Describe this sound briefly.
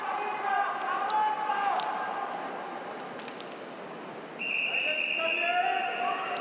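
Swimming-arena crowd noise with a public-address announcer's voice introducing the swimmers one by one.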